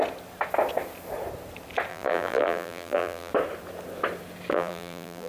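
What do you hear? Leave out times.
Footsteps climbing steep wooden railroad-tie steps.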